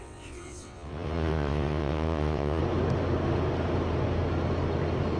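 Steady road noise inside a moving car at about 95 km/h: tyre noise and a low engine drone, starting abruptly about a second in.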